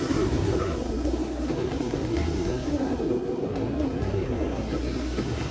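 Steel roller coaster train running along its track: a steady rumble of wheels on rails mixed with rushing wind. A faint high whine drops out about half a second in.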